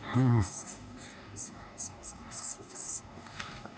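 Marker pen squeaking and scratching in a run of short strokes across a printed results board as a number is written. A single short word is spoken just after the start.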